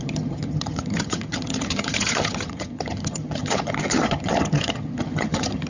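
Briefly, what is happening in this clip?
Magic.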